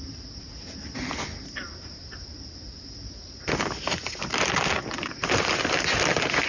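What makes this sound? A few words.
plastic bag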